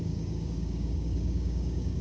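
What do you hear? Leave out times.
Mercedes-Benz Citaro O530 city bus's diesel engine running with a deep rumble.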